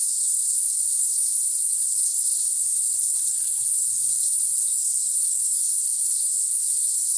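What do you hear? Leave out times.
Steady, high-pitched drone of a tropical rainforest insect chorus, unbroken throughout, with a few faint soft knocks now and then.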